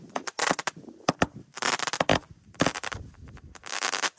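Happy Planets grand finale firework going off: clusters of rapid bangs and crackling breaks about once a second, stopping abruptly near the end. The shots come so fast it seems quick-fused.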